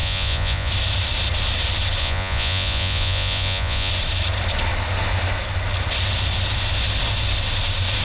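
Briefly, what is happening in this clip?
Steady road and wind noise of a car driving at speed: a low rumble with an even hiss above it.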